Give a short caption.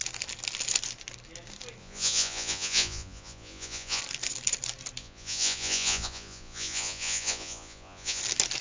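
Trading-card pack wrappers being torn open and crinkled by hand, in repeated bursts, with a few soft thumps as cards are handled on the table.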